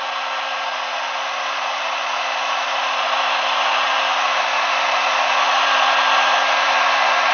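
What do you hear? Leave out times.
Hand-held blow dryer with a concentrator nozzle blowing steadily: an even rush of air over a low steady hum.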